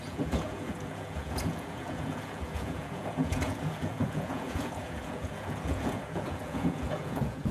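Candy front-loading washing machine on its last rinse: the drum tumbling a load of shoes through the rinse water, with water sloshing and irregular dull thuds as the shoes drop against the drum. The sound cuts off suddenly just after the end.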